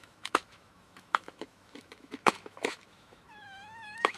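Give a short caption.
Sharp clicks and knocks of a plastic food container being handled and dry cat food tipped into a plastic dish.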